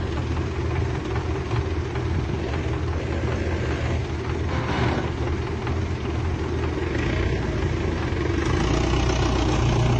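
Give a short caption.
Belarus tractor diesel engines running steadily.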